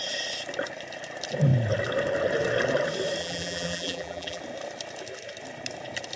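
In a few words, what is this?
scuba regulator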